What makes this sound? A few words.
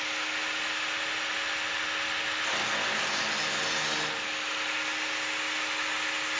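angle grinder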